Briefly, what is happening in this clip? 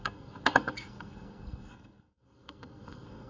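Clicks, taps and rattles of hand tools and parts being handled while working on a motorcycle's plastic fairing and handlebar controls. The sound comes in several short stretches broken by brief silences, with a faint steady hum in some of them.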